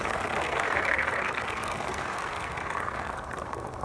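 A shoe sliding down a steep driveway coated in sheet ice from freezing rain: a steady scraping hiss that slowly fades as the shoe slides away.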